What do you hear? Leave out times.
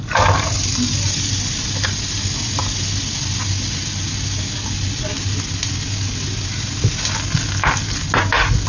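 Chopped onion and ginger frying in hot oil in a frying pan.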